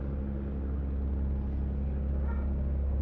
Istanbul, sur les hauteurs. Sons du Bosphore et d'un chantier proche. mai 2007
Beyoğlu/Istanbul Province, Turkey